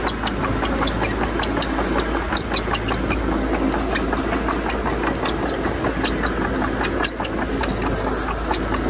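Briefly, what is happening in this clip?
Bulldozer's diesel engine running steadily, with many small clanks and knocks over it.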